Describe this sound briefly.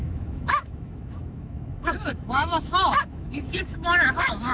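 A dog in a moving car whining in repeated rising-and-falling cries, mixed with many short, sharp yips, over the steady low hum of road noise.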